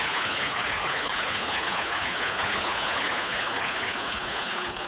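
Studio audience applauding, a steady dense clatter of clapping that begins to die away near the end.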